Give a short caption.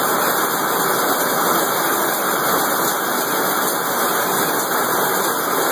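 A steady, even hiss with no distinct knocks, clicks or voices in it.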